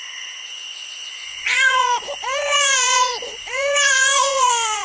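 Infant crying: after about a second and a half of faint hiss, a run of loud, high wails, each rising then falling in pitch, four in quick succession.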